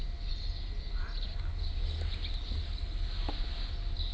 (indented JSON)
{
  "title": "沙港村, Huxi Township - Small village",
  "date": "2014-10-22 08:29:00",
  "description": "Small village, Traffic Sound, Birds singing",
  "latitude": "23.61",
  "longitude": "119.63",
  "altitude": "11",
  "timezone": "Asia/Taipei"
}